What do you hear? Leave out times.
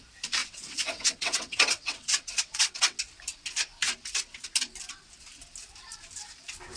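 Ceramic wall tiles being pressed and tapped into a mortar bed, giving irregular light clicks, taps and scrapes.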